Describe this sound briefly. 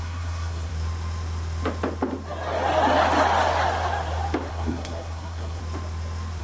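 BMW E30's engine idling steadily.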